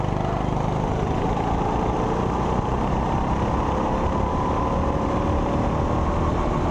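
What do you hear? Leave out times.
Go-kart's Honda four-stroke engine running hard, heard close up from the driver's seat, its pitch rising and falling as the throttle is opened and eased through the corners.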